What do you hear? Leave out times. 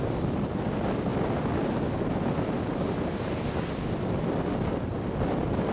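Small ocean waves breaking and washing up a sandy beach, with wind buffeting the microphone in a steady low rumble.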